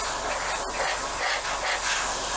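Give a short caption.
Airbrush spraying sand-coloured paint over the model's surface: a steady hiss of air and paint that swells briefly several times.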